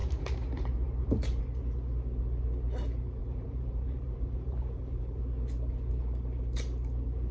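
Steady low hum of background noise, with a few soft clicks and small sounds from drinking out of a plastic water bottle.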